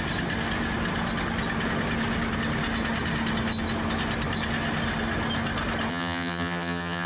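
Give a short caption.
John Deere 850B LT crawler dozer's diesel engine running loud and steady as it moves dirt, with an excavator's engine running behind it.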